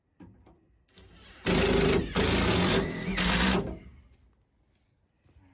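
Power drill running in two short runs starting about one and a half seconds in, a brief one and then about a second and a half more, with a steady motor tone: driving a self-tapping screw to fasten the window frame into the blind wall.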